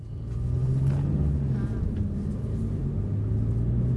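Car driving on a city street, heard from inside the cabin: a steady low engine and road rumble that fades in over the first half second.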